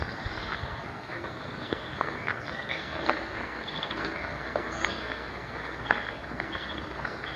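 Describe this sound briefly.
Small birds chirping in short, repeated calls over a steady outdoor hiss, with scattered light crunches of footsteps on a dry, leaf-strewn dirt path.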